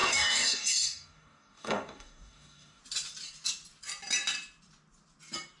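Metal water-pump parts clinking and scraping against each other as the new wear plate and gasket are set onto an outboard's lower unit. There is a loud rattle lasting about a second near the start, then a string of sharp separate clinks.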